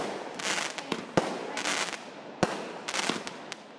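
Aerial fireworks bursting overhead: a string of sharp bangs about every half second with crackling between them, getting fainter toward the end.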